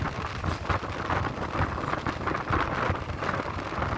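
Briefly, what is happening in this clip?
Steady running noise of a moving passenger train heard through an open carriage window: wheels rumbling on the rails and air rushing past the microphone.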